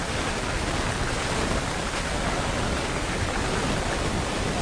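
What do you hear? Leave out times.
Steady rushing noise with no distinct events.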